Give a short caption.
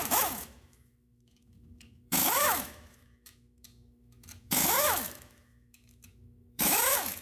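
Cordless power driver with a socket extension backing out the 9/16-inch bolts of a Ranger pump's drive-side end plate.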